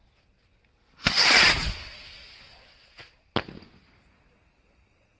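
Big Diwali sky rocket taking off: a faint sputter of the burning fuse, then a sudden loud whoosh at launch, nearly one and a half seconds in, that fades as it climbs, and a sharp bang as it bursts about three and a half seconds in.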